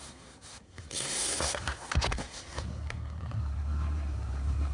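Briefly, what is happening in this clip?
Rustling and scraping as a glittery plush toy is picked up and handled.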